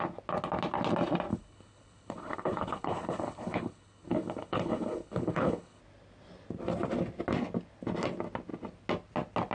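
Littlest Pet Shop plastic figurines tapped along a wooden tabletop by hand to make them walk: quick runs of light plastic-on-wood taps, broken by short pauses, with one louder knock about halfway through.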